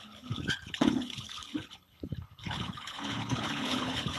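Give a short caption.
Galvanised metal bucket dipped into a concrete water tank and filled, with water gurgling and splashing into it in uneven surges.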